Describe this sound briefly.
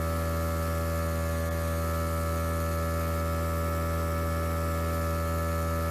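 Airbrush air compressor running with a steady, loud hum, and over it a steady hiss of air from the airbrush spraying paint.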